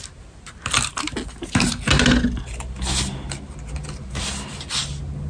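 Adhesive tape runner drawn across the back of a small paper sentiment, with crackly paper handling and a few clicks, loudest about two seconds in, then softer rustling as the sentiment is pressed onto a card.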